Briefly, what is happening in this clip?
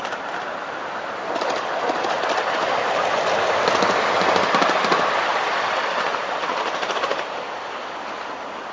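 A 7¼-inch gauge miniature train, a model diesel locomotive hauling a riding truck, runs past on the track.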